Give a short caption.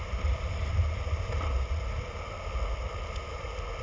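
Longboard wheels rolling on asphalt: a steady low rumble mixed with wind noise on the microphone.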